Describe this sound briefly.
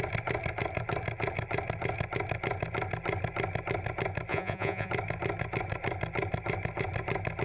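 A motor or engine running steadily with a fast, even pulse and a low hum, heard underwater.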